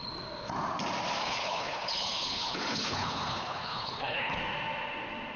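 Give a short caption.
Racquetball smacking off racquets, walls and floor during a doubles rally, each hit sharp and echoing in the enclosed court. Brief high sneaker squeaks on the hardwood floor come in between the hits.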